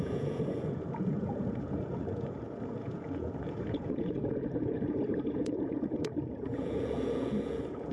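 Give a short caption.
A scuba diver's breathing through a regulator as heard on an underwater camera.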